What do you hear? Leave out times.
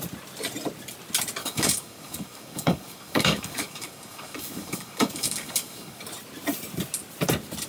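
Sped-up handling noise: scattered irregular clicks, taps and rustling, with three sharper knocks spread through.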